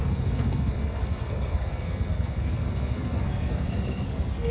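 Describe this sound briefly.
Steady low rumble of road traffic, cars and scooters passing close by.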